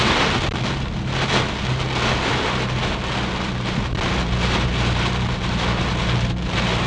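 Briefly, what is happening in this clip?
Heavy rain and strong storm wind battering a moving car, heard from inside the cabin through the dashcam: a dense rush of rain hitting the car, with a deep low rumble that swells and fades several times.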